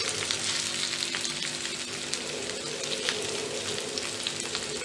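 Alu vadi slices shallow-frying in hot oil in a pan: a steady sizzle with small crackling pops, the first side crisping.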